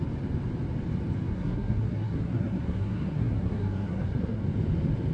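Vehicle running steadily along a paved road: engine and tyre noise, an even low rumble heard from the vehicle's own cab.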